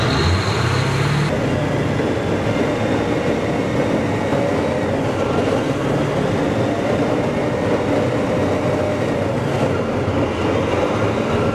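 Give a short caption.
Assault amphibious vehicle's engine running.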